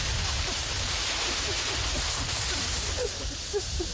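Steady hiss of water being sprayed to fake rain, strongest in the middle, over a low rumble.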